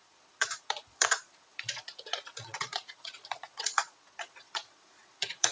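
Computer keyboard typing in short, irregular runs of faint keystrokes with brief pauses between them.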